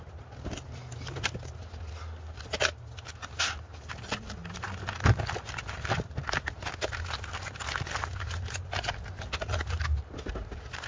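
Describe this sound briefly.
Quarter-inch flex-head ratchet clicking in short spells while 10 mm bolts are loosened, mixed with scrapes and scattered light knocks of metal tools.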